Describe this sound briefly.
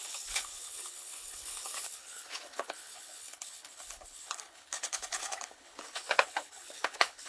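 Wooden parts of a homemade jig being handled and fitted together by hand: scattered sharp knocks and clicks of wood and metal.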